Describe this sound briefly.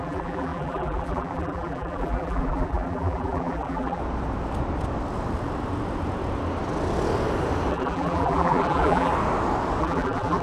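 City street traffic noise, steady throughout. A motor vehicle passes close.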